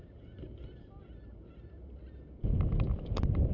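A BMX bike riding through a concrete skate bowl, filmed from a camera on the rider or bike: a loud low rumble of tyres on concrete and wind on the microphone, with a few sharp rattles, starting suddenly about two and a half seconds in. Before that, a faint outdoor background with short scattered calls.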